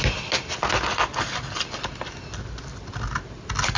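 Paper rustling and crinkling as hands handle and press a map-paper envelope, with a few light ticks. A quieter lull in the middle, then more rustling near the end.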